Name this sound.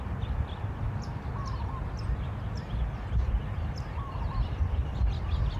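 wind and birds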